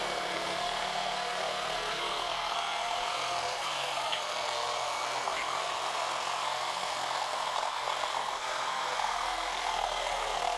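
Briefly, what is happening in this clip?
Flex cordless jigsaw with a multi-purpose blade cutting through a yellow pine board, the motor and reciprocating blade running steadily under load.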